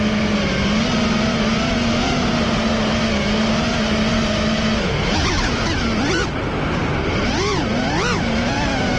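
FPV freestyle quadcopter's motors and propellers whining, recorded from the quad's onboard camera. The whine holds a steady pitch for about five seconds, then rises and falls sharply four or five times as the throttle is punched and cut, then settles steady again.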